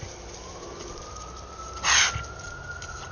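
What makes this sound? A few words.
wild hog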